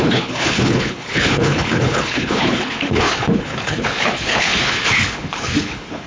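Bubble wrap and packing paper rustling and crinkling as they are pulled out of a cardboard box, with a few irregular handling knocks.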